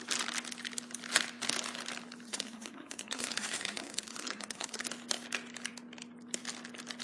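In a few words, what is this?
packaging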